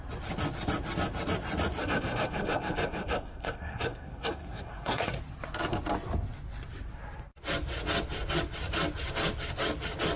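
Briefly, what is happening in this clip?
Hand saw cutting through green bamboo poles in quick, steady back-and-forth strokes.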